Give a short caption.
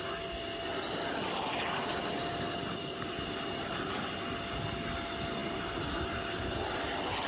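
Carpet extractor's vacuum motor running steadily with a constant whine as its wand sucks water out of a soaked shag rug.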